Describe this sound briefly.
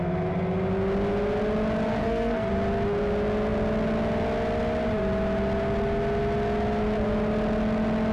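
Onboard sound of a Tiga SC84 Sports 2000 racer's Ford 2.0-litre four-cylinder engine under hard acceleration out of a corner and up a straight. The engine climbs in pitch through three quick upshifts.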